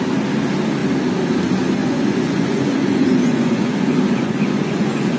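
Steady rumble of city road traffic, a low, even hum of passing engines with no single vehicle standing out.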